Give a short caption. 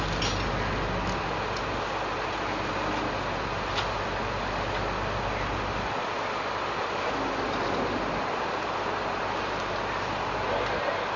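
Steady outdoor rumble of idling vehicle engines and street traffic.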